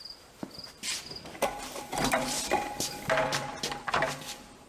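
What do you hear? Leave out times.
A transmission on a transmission jack is handled and strapped down.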